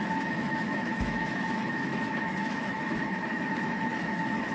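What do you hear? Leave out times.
Thermomix motor running steadily as it stirs a thick mix of melted chocolate, broken biscuits, fruit and nuts together, a steady whine over a low hum.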